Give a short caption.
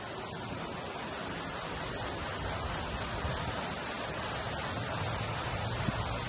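Cooling tower running.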